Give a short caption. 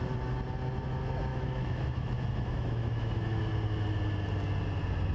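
Yamaha FZ1's inline-four engine through a LeoVince GP-Style exhaust. Its pitch rises.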